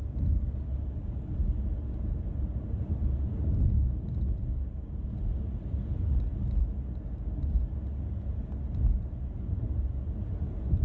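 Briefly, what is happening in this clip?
Steady low road and engine rumble inside a car cruising on a highway.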